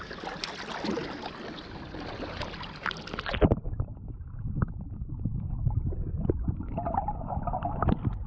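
Sea wash and wind on the microphone with handling clicks. About three and a half seconds in, the sound turns suddenly muffled and low, with gurgling and dull knocks as the microphone goes under the seawater.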